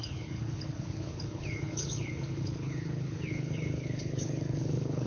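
Short high chirps, each sliding quickly down in pitch, repeated irregularly about ten times, over a steady low engine hum.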